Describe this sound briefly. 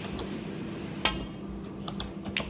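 Typing on a computer keyboard: bursts of quick, irregular keystrokes over a faint steady hum.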